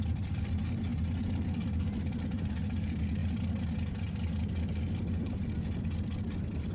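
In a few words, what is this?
truck engine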